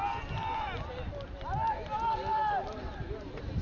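Men's raised voices shouting calls from the field, in two bursts: one at the start and a longer one about halfway through, over a low outdoor rumble.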